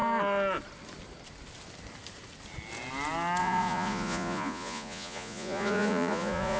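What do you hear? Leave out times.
South Poll cattle mooing.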